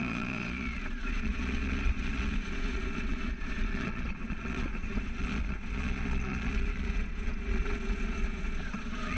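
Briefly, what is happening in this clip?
Motorcycle engine running at highway speed under heavy wind rumble.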